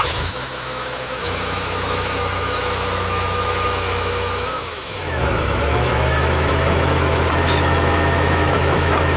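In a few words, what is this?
sawmill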